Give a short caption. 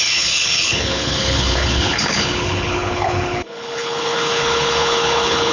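Table saw cutting a rabbet along coconut palm strips, the blade's loud hiss dropping and returning between passes.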